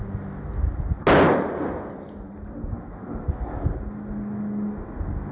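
A latex balloon being blown up by mouth bursts from over-inflation with a single loud bang about one and a half seconds in.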